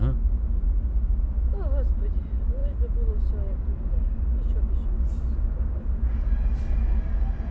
Pershotravnevyi district, Chernivtsi, Chernivets'ka oblast, Ukraine - At the edge of the city